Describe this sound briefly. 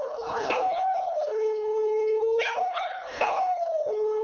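A hound and a poodle howling together, two long wavering voices overlapping almost without a break. It is their response to a phone's missed-call alert.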